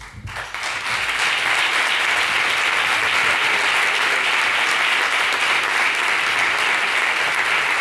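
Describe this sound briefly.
Audience applauding: many people clapping together.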